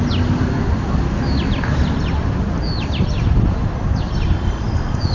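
Small birds chirping: short, high notes that fall in pitch, coming in little groups about every second or so, over a steady low rumble.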